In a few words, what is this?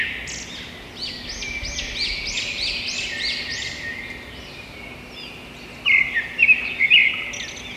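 bird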